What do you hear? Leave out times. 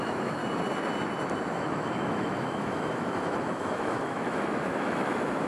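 Zip-line trolley running along the steel cable with wind rushing past: a steady loud rush with a faint whine that rises slowly in pitch as the ride picks up speed.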